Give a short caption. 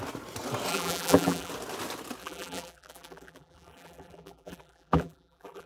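Cardboard Lego set box being opened and unpacked.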